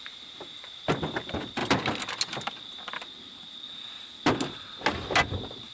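Chainsaws and scrap metal clattering in a pickup truck's bed as they are loaded and shifted: two bouts of sharp metal knocks and clanks, one about half a second in and another near the end. A steady high-pitched drone runs behind them.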